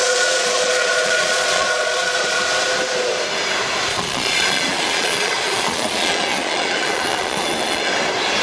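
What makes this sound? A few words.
steam train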